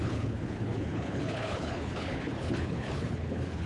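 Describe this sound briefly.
Freight train hopper cars rolling past at close range: a steady rumble of steel wheels on rail, with scattered clicks and clacks from the wheels and couplings.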